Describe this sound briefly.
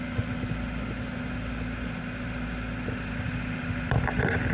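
Tracked accelerated weight drop seismic vehicle's engine running steadily with a constant hum.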